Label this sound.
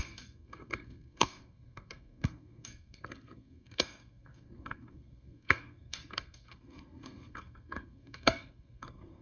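plastic screw caps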